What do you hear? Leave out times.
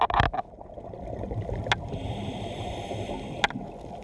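Underwater sound from a diver's scuba regulator.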